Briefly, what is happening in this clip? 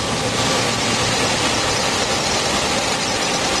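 John Deere C670 Hillmaster combine harvesting rapeseed: the steady drone of its engine and threshing machinery, with several steady whining tones over a low hum.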